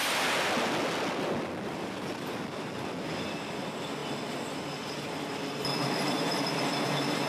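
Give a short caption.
Jet engines on an aircraft carrier flight deck, from F/A-18 Super Hornet turbofans.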